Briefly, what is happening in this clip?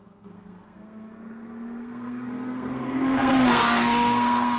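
Mercedes-Benz W212 E350 V6 with a Fi Exhaust valvetronic aftermarket exhaust driving past under acceleration.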